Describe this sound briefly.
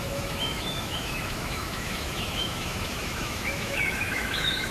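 Outdoor birdsong: several songbirds chirping and singing phrases all the way through, over a steady background hiss.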